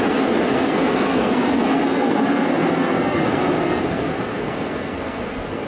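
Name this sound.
freight train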